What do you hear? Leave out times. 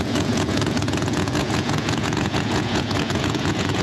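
Lexus RC-bodied drag car's race engine running loudly and steadily at idle, with no revving.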